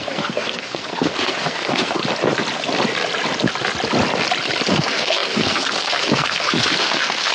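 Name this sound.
footsteps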